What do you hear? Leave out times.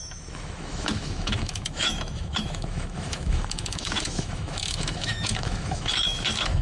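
Ratchet clicking in short runs as it works the bolts of a pulley puller, drawing a pulley off an engine shaft, with sharp metal clanks.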